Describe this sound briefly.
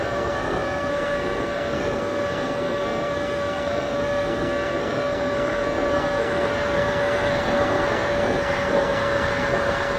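Skyangel 50mm electric ducted fan running steadily in flight.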